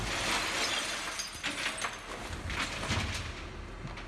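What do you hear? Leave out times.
Garbage truck at work collecting general waste: machinery running steadily.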